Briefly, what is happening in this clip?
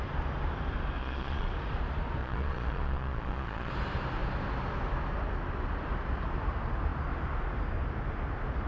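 Steady outdoor city background of distant road traffic, with a heavy low rumble.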